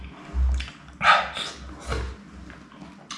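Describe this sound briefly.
Eating noises from a man eating stew with chopsticks from a metal pot: chewing and slurping, with light clicks of the chopsticks against the pot.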